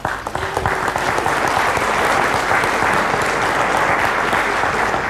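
Audience applauding. The clapping breaks out just after the start, builds within about a second, holds steady, and thins toward the end.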